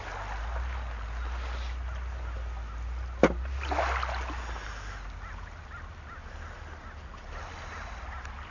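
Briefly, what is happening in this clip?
Distant seabirds calling over a low rumble of wind on the microphone.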